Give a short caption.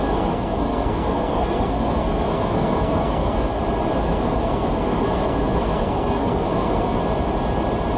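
Steady in-flight drone of airflow and engines heard inside an aerial-refuelling tanker's boom operator station, with a thin steady whine over it.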